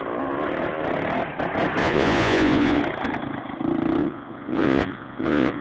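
Motocross bike engine revving hard, its pitch rising and falling, then four short throttle blips in the second half.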